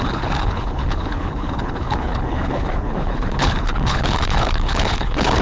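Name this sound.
car alarm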